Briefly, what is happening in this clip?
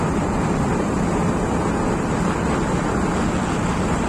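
Steady rush of wind on the microphone over the road noise of a vehicle cruising on asphalt.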